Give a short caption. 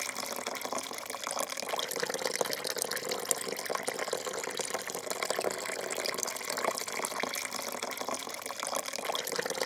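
A thin stream of coffee pouring steadily into a cup that is already partly filled. It makes a continuous liquid splashing with fine, constant spattering.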